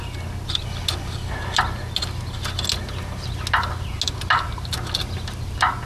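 Steel roller chain clinking in small, irregular clicks as it is worked by hand around a drive sprocket on a New Holland 474 mower-conditioner, over a steady low hum.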